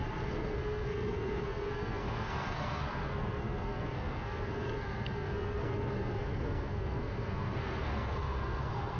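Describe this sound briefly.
Wind noise on a GoPro's microphone while cycling along a road, with a steady hum under it. Cars pass by a few times.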